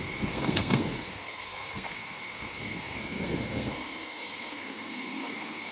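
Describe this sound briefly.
Steady, high-pitched drone of insects.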